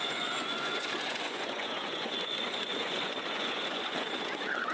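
Kids' battery-powered Case IH ride-on tractor driving, its electric gear motor whining steadily as its plastic wheels roll over concrete and then gravel.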